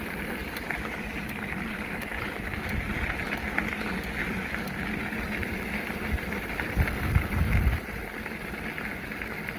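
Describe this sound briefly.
Bicycle riding along a trail.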